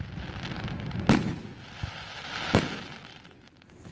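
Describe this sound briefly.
Aerial fireworks shells bursting overhead.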